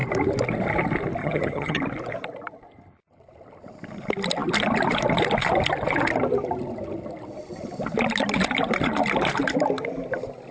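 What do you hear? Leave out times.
Scuba regulator breathing underwater.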